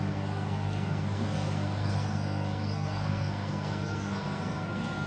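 Electric motor of a 1960 Robinson WH/E hollow-chisel morticer running steadily with a low hum.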